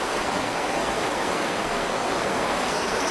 Annong River, 三星鄉大隱村 - Streams and swallows
Streams and swallows, Stream after Typhoon, Traffic Sound, Under the bridge
Zoom H6 MS+ Rode NT4
Yilan County, Sanxing Township, 大埔, 25 July